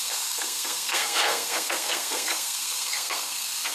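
A steady hiss with several light metallic taps and scrapes as a freshly cut sheet-metal patch is handled and fitted against a car's rocker panel.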